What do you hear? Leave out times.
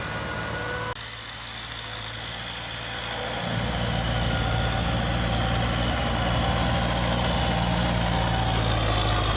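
Kubota M6040 tractor's diesel engine running hard, its pitch rising and falling.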